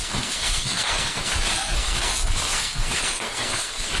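Footsteps walking along a hard-floored corridor: a run of irregular low thuds. A heavier thump comes right at the start.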